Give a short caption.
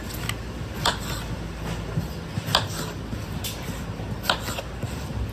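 Knife cutting courgettes on a wooden cutting board.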